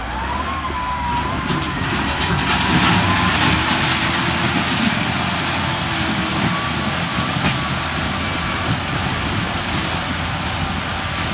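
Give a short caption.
LiuGong 836 wheel loader's diesel engine revving up and falling back again and again as the machine works a heap of crushed stone.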